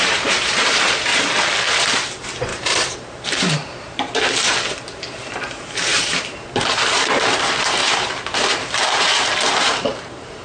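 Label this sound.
paper wrapper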